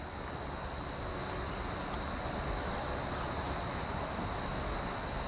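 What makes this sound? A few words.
insects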